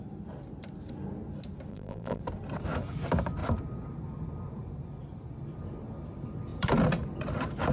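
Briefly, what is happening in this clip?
Metallic clinks and clicks of a 10 mm socket and extension bar being fitted to and turned on the engine oil check bolt, slightly loosening it to check for oil seep. Scattered light clicks.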